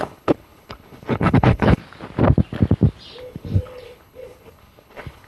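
Footsteps crunching on loose pebble gravel, loudest about one and a half to three seconds in. From about three and a half seconds in, a short soft low-pitched call repeats a few times.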